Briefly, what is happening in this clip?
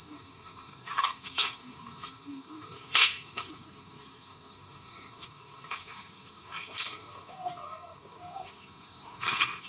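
Steady high chirring of a cricket chorus.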